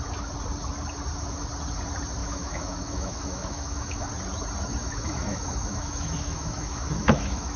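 Steady high-pitched buzz of insects, with two short sharp clicks near the end.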